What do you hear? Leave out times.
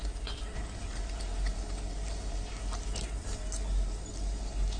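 Close-up mouth sounds of someone eating a soft sponge-cake dessert: chewing and small wet mouth noises, with scattered light clicks and taps from a plastic spoon and a clear plastic dessert box.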